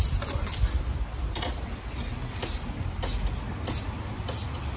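Scattered small clicks and rubbing from gloved hands and a small hand tool working at a hose fitting, over a steady low rumble.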